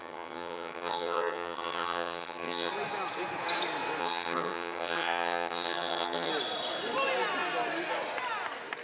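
Basketball game on a hardwood gym court: sneakers squeak in many quick rising and falling chirps and the ball bounces, with voices echoing around a large hall.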